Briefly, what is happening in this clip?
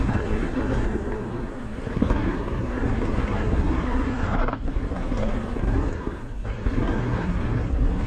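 Mountain bike descending a downhill trail: steady rush of wind on the microphone, with tyres on dirt and the chatter and rattle of the bike over rough ground.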